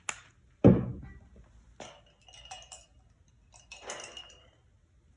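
Painting supplies being handled, a paint plate and paint bottle, giving a run of separate clinks and knocks. The loudest knock comes about half a second in. It happens as fresh white paint is put out on the plate.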